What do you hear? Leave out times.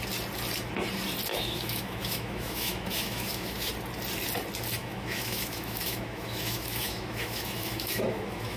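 Hand kneading a soft, moist potato and crushed-noodle mixture on a ceramic plate: soft squishing and rubbing with a few light clicks. A steady low hum runs underneath.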